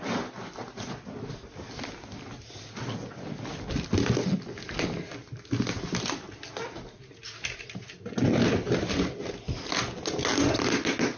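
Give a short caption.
Clear plastic stretch wrap on a parcel being slit with a utility knife and torn and peeled away, crinkling and rustling.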